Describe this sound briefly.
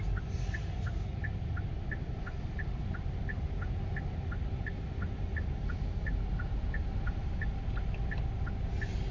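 Car engine idling, heard from inside the cabin.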